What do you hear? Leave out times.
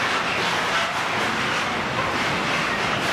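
Freight wagons loaded with lorry semi-trailers rolling past: a steady, loud rush of wheel-on-rail noise.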